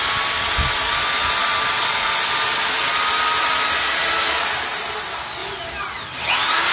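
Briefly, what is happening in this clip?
Corded electric drill running in three long runs against a coconut. Each run spins up with a rising whine and winds down with a falling one, with short pauses between.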